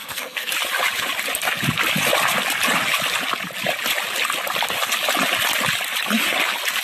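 A dog rolling and wriggling in a muddy puddle: wet mud and water splashing and squelching in irregular bursts, louder from about half a second in.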